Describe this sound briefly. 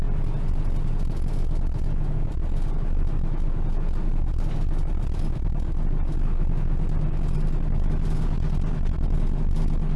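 Route bus's diesel engine running under way, heard from inside the cabin at the front: a steady low drone over road and tyre noise, its note shifting a few times as the bus changes speed.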